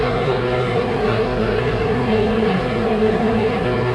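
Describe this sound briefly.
Powered parachute's engine and propeller running steadily at flight power.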